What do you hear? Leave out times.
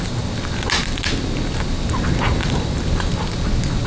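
Tabby cat chewing chicken neck, close up: irregular wet crunches and clicks of teeth on meat and bone. Her teeth are weak, so she chews lightly and tries to swallow pieces whole.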